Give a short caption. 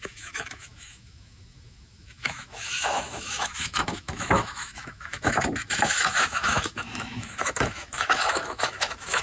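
Paper pages of a hardcover junk journal being turned and handled.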